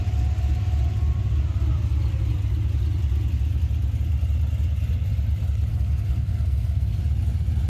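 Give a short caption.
Twin-turbo LS3 V8 of a 1971 Chevelle restomod idling steadily, a deep, even low rumble.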